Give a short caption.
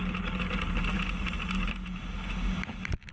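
Motorcycle engine turning over at low speed.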